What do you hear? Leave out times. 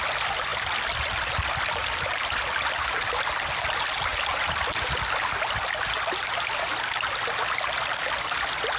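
Steady trickling and bubbling of water in a home aquarium, with a fine crackle of bubbles and a low hum underneath.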